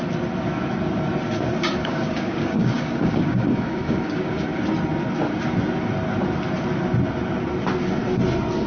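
Steel screwdriver clinking and knocking against the cast-metal top cover of a MerCruiser Alpha One sterndrive as it is pried at, with a few sharper knocks about two and a half to three and a half seconds in and another near the end, over a steady machine hum.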